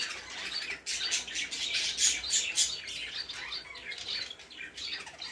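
Caged pet birds calling: a dense, continuous chatter of short, high calls.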